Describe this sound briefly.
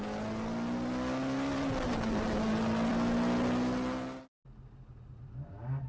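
BMW rally car engine heard from inside the cabin at full throttle, revving up through the gears with a sharp drop in pitch at each shift and brief lifts off the throttle.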